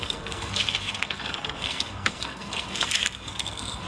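Gritty crunching and scraping of brick, mortar and rubble, with irregular sharp knocks, as masonry is broken out around an old rusted angle-iron lintel to free it from the wall.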